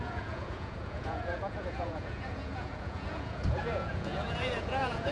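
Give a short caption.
Crowd of people shouting and talking over one another.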